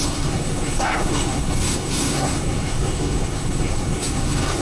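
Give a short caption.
Soft rustles and small ticks of hands and shirt sleeves brushing and tapping as someone fingerspells in sign language, over a steady low electrical hum with a faint high whine.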